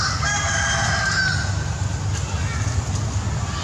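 A rooster crowing: one long call of about a second and a half, with another crow starting near the end.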